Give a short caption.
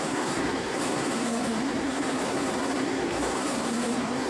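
UV flatbed inkjet printer running, its print carriage with UV curing lamp shuttling back and forth across the bed as it prints onto a plastic sheet.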